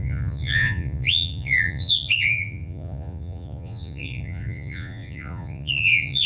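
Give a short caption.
Male Oriental magpie-robin (black-breasted kacer) singing.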